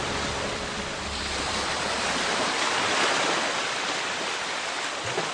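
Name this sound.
ocean waves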